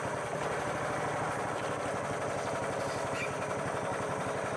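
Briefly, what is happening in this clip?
A small engine idling steadily, with an even, unchanging running note.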